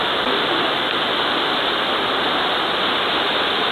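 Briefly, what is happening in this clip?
Steady rushing noise that holds an even level throughout, with a few faint ticks.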